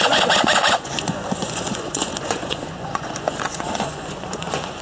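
An airsoft electric rifle firing a short full-auto burst of about eight shots in a second, followed by footsteps crunching and twigs crackling on the forest floor, with a few single sharp snaps.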